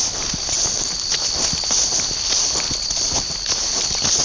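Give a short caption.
A dense, steady high-pitched chorus of insects in dry prairie grass.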